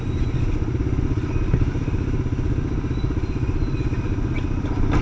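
ATV engine running steadily at low trail speed, with fast even firing pulses. A couple of sharp knocks come near the end, the loudest just before it ends.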